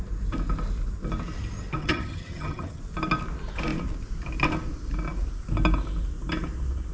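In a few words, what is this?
mechanism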